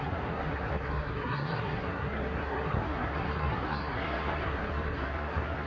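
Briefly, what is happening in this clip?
Steady outdoor ambience by the water.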